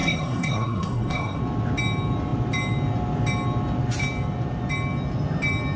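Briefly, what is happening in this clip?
NJ Transit ALP-46 electric locomotive rolling slowly past close by, with a steady hum and scattered clicks.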